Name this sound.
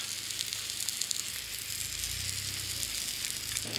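frying food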